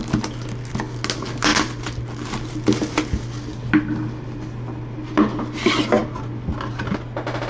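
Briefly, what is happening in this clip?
Cardboard trading-card box handled on a table: the cardboard rubs and scrapes as the white outer box is worked off the sealed inner box.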